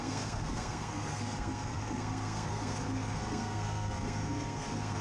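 Outboard motor of a small inflatable boat running at a steady speed, with wind buffeting the microphone.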